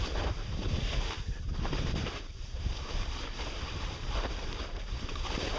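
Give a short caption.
Wind rushing over the microphone together with the hiss and scrape of sliding on snow during a downhill descent.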